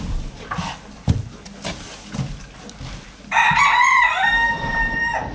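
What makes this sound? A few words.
rooster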